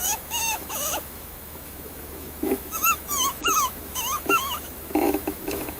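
Squeaking to call in a fox: two runs of short, high, wavering squeaks imitating a small animal in distress. Then a short, duller noise about five seconds in.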